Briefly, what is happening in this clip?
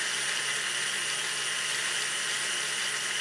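KitchenAid stand mixer's motor running steadily as its whisk beats egg whites, with hot syrup being added.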